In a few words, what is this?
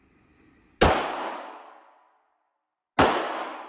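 pistol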